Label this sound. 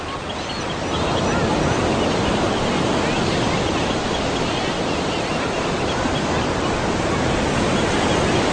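surf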